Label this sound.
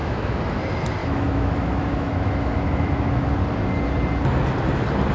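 traffic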